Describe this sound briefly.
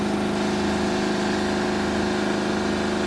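Portable generator engine running steadily at a constant speed.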